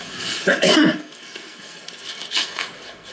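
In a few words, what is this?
cough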